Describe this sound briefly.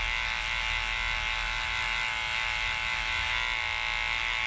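Small cordless electric pet clipper switching on and running with a steady high-pitched buzz as it trims the fur between a dachshund's paw pads.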